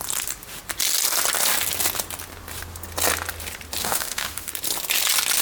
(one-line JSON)
{"title": "Seraing, Belgium - Dead painting", "date": "2017-10-29 14:30:00", "description": "Into a huge abandoned factory, the floor tile is coated with dead painting, coming from the walls and the ceiling. It makes a lot of scales. I'm walking on it.", "latitude": "50.60", "longitude": "5.54", "altitude": "79", "timezone": "Europe/Brussels"}